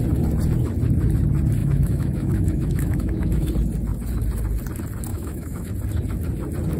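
Guinea pigs chewing fresh grass close up: a fast, irregular stream of small crunching clicks over a low rumble.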